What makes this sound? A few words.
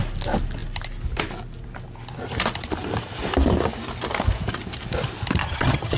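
unpacking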